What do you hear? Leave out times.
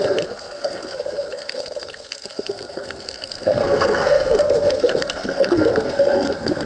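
Underwater sound picked up by an action camera in its waterproof housing: water sloshing and bubbling around it, with a steady crackle of tiny clicks.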